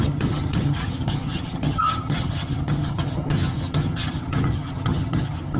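Chalk writing on a blackboard: a faint run of short, irregular taps and scratches as words are written by hand.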